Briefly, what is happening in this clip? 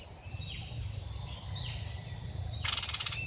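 Red-whiskered bulbuls calling in short, repeated warbling phrases over a steady high insect drone.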